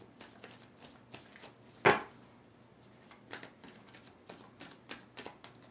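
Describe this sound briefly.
A deck of tarot cards being shuffled by hand: a long run of small irregular clicks and flicks of card edges.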